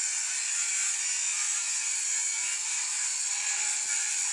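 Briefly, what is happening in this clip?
Steady, harsh noise of a power tool working steel.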